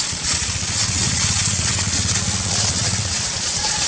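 A low, steady engine hum with an even pulse, with faint rustling of dry leaves as young macaques scuffle on the ground.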